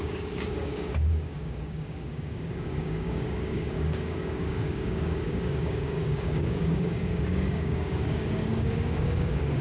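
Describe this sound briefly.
Cabin sound of a Trolza-5265.00 Megapolis trolleybus: a steady hum throughout, with a few dull thumps.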